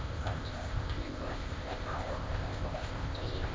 Yingge Station, New Taipei City - In the station platform
In the station platform, Train arrival platform
Sony PCM D50+ Soundman OKM II